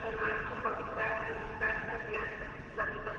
Recording from a train platform no. 4, close to the announcements speaker.
Recorded with DPA 4560 on Tascam DR-100 mk3.
województwo śląskie, Polska, 18 December